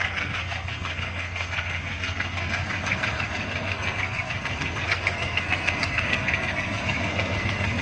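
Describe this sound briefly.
ALCO diesel locomotive's engine running with a steady low drone as the locomotive approaches at the head of a passenger train, growing steadily louder.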